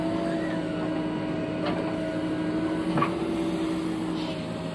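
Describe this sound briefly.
JCB 3DX backhoe loader's diesel engine running steadily with a hydraulic hum that rises and falls under load as the backhoe digs. Four sharp clanks of the bucket striking rock.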